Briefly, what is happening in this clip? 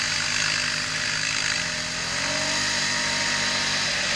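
Quad bike engine heard from on board, running steadily at low trail speed over a haze of wind and tyre noise.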